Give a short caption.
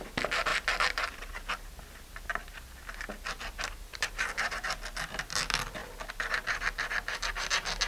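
Folded 220-grit garnet sandpaper rubbing back and forth inside a small notch in a laser-cut plywood rotor hub, in runs of rapid scratchy strokes. The sanding opens up a notch that is too tight for the blade support to slip into.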